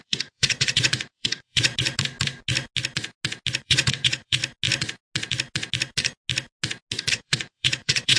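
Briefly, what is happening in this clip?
Computer keyboard being typed on: a quick, uneven run of key clicks with short pauses between bursts.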